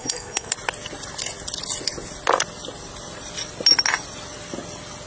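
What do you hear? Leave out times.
Rusty steel chisel tapping and scraping against wet rock to free a stone.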